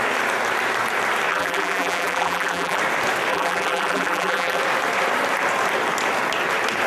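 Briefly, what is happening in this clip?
Audience applauding steadily and at length.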